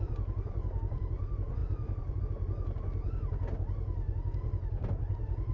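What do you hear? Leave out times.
Polaris side-by-side UTV engine running at low throttle while crawling over rocks.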